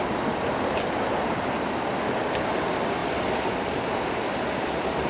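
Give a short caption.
Steady rushing outdoor noise in a parking lot.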